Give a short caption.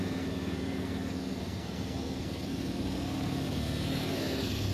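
Diesel engine of a Hino Dutro water tanker truck idling steadily.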